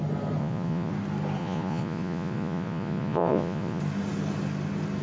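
A glass tumbler set down on a bar counter: a sharp double knock about three seconds in, over a steady low hum.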